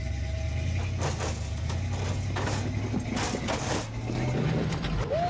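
Off-road truck's engine running under load as it crawls up a rock ledge, with knocks and scrapes of tires and chassis on rock and a rise in revs late on. A long yell from an onlooker starts near the end.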